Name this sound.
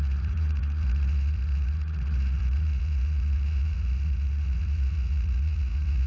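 car engine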